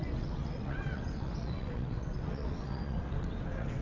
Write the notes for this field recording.
My proximity to Botanic Gardens allows me to take multiple walks through the park, it is a wonderful place to change scenery after constantly looking at the walls of my apartment. There are always people in and out of the park, either coming to take a stroll, or passing through to get to another destination. Whereas as a few months ago, this place was deserted and the sounds of nature and wildlife thrived, has now blended with human sounds once again. It is nice to see and hear people trying to find normality in their lives again.